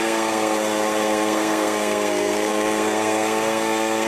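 Echo leaf blower's small two-stroke engine held at wide-open throttle, running steadily at high revs, with a slight dip in pitch about two seconds in. Its carburetor's high-speed mixture needle is being turned in small increments to cure a bog at full throttle.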